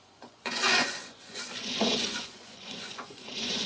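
Scraping and rubbing from a sewer inspection camera's push cable and head being fed down a drain line, in three noisy bursts with a sharp click about two seconds in; the loudest burst comes about a second in. A steady low electrical hum runs underneath.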